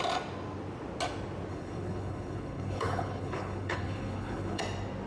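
Spoons clinking against small bowls and condiment containers while dipping sauce is dished out: about half a dozen sharp, irregularly spaced clinks, the loudest at the start, over a low steady hum.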